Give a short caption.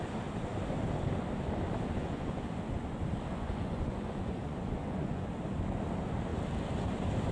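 Wind buffeting the microphone: a steady, low rushing rumble with no clear engine tone.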